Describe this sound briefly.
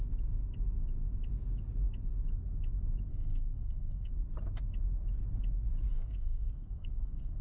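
Car running with a steady low rumble.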